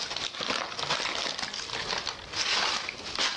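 Firecracker packets and cardboard boxes rustling and crinkling as hands rummage through them, with many small clicks and taps.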